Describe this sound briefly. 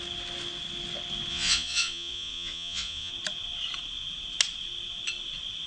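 A steady high chorus of crickets and other night insects.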